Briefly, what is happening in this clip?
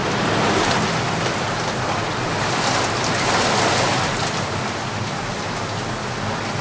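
Heavy rain falling steadily, swelling and easing several times.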